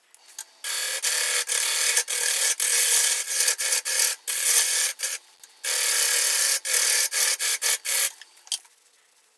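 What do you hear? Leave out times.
Turning tool cutting a spinning green spalted sugar maple bowl blank on a wood lathe.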